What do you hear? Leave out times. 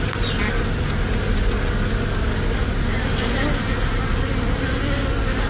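Honey bees on a hive frame buzzing faintly and steadily: the massed hum of many wings.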